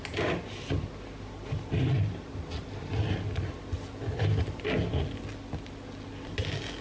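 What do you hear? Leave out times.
Knife cutting a mango on a chopping board: irregular soft knocks and scrapes as the blade goes through the fruit and taps the board.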